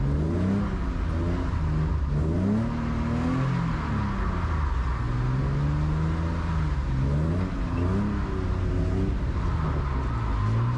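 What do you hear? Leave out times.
BMW E36 drift car's engine revving hard over and over as the car is drifted.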